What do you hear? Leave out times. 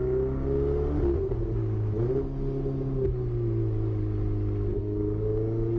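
Ferrari 488 Spider's twin-turbo V8 engine and exhaust under hard driving, the pitch repeatedly rising and falling as it revs up and changes gear.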